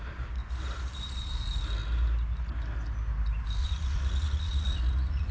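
Crickets chirping in stretches that start and stop, over a steady low rumble that grows louder about one and a half seconds in.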